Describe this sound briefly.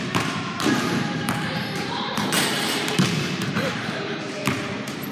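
A basketball bouncing on a hardwood gym floor several times at irregular intervals, each bounce a sharp thud that echoes around the large gym.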